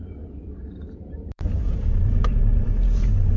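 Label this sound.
car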